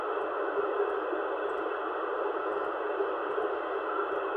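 Steady hiss from a CRT 7900 CB radio's speaker on FM channel 30, the open-channel noise of the receiver between transmissions with no station speaking.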